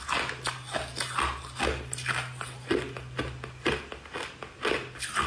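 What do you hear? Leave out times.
Hard clear ice being bitten and chewed, a quick, continuous run of crunches and cracks.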